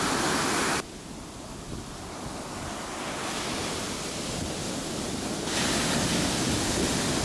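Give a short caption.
Shore-break surf crashing and washing up the sand, with wind on the microphone.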